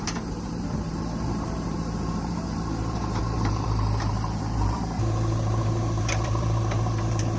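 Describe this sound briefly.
Diesel engines of a JCB backhoe loader and an HMT 3522 tractor running.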